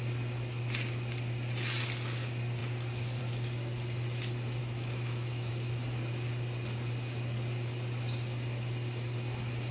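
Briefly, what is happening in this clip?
A steady low machine hum that does not change.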